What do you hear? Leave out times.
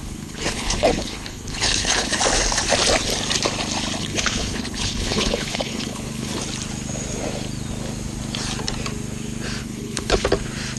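Fishing reel being cranked with a steady gear purr as a hooked bass is reeled in.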